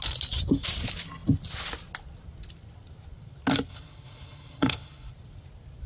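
Handling noises: a steel tape measure clattering as it retracts and snaps shut, then two sharp knocks as wood is set down against a wooden beam. The mini chainsaw is not running.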